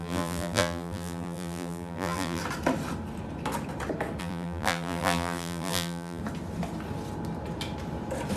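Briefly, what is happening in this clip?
Cardboard box knocked and scraped by a cat playing inside it: scattered taps, scratches and rustles against the cardboard.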